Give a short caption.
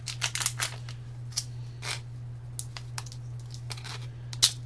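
A small plastic zip bag of LEDs being handled, crinkling in irregular crackles and clicks, over a steady low hum.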